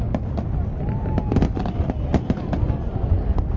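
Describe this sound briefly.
Fireworks display: aerial shells bursting in a rapid, continuous string of bangs and crackles.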